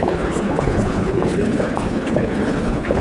Chartres, France - A pedestrian way
People walking in a beautiful and pleasant pedestrian way.
30 December